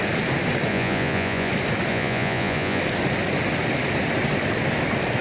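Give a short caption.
Mountain river rushing over boulders in small cascades: a steady hiss and splash of white water.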